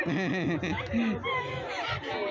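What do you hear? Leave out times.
Speech only: several people talking at once in overlapping conversation.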